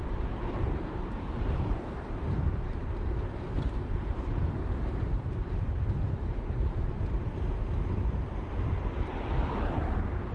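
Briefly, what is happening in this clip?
Wind buffeting the microphone of a handlebar-mounted action camera on a moving bicycle, a steady low rumble mixed with road noise.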